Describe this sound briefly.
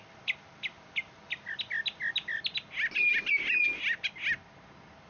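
Small birds chirping, short calls repeated in quick runs throughout.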